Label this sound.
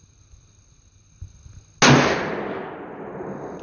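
revolver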